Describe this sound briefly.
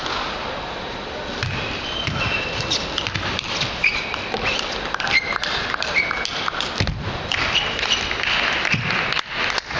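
Table tennis rally: the ball clicks sharply and irregularly off rackets and table.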